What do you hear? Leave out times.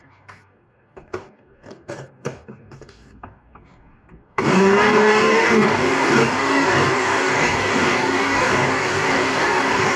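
Countertop electric blender puréeing jameed.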